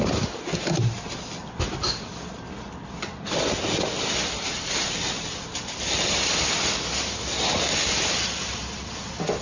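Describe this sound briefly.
Clear plastic wrapping crinkling and cardboard box flaps rustling as a tote bag is unpacked by hand, in irregular bursts with a few sharper crackles.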